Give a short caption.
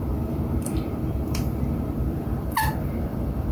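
Plastic ketchup squeeze bottle being squeezed: faint squirts and clicks.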